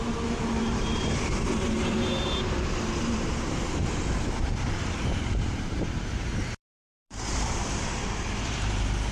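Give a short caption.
Busy highway traffic passing close by: the engines of a bus, cars and motorcycles go by with tyre noise.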